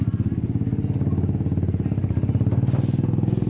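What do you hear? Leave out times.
Motorcycle engine running close by at low revs: a steady, rapid, even low pulsing.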